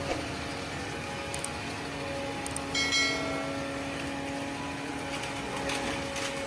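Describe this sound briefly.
Concrete mixer truck's engine running steadily while the truck stands still, with a steady hum throughout.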